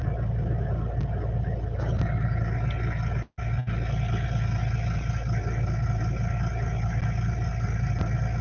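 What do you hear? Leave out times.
Steady low hum of a Toyota vehicle's engine idling, heard from inside the cab.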